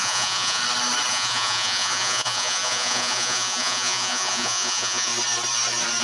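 Oscillating multi-tool running with a sanding pad pressed on the steel of an axe head cut from an old circular saw blade: a steady buzz with a sanding hiss.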